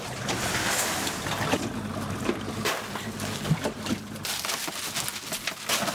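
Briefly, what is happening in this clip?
Rustling and knocking of bagged ice and a fish being handled in a plastic cooler, over a steady low hum.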